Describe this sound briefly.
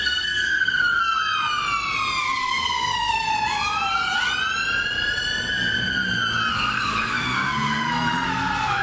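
Heavy fire appliance's engine running.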